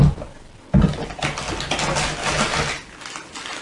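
A soft knock about a second in, then foil-laminate ration sachets crinkling for about two seconds as a hand lifts a bundle of them out of a cardboard box.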